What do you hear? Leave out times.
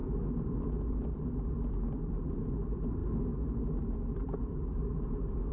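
Steady wind rumble on the microphone with road noise from riding at race speed on a bicycle, unbroken throughout.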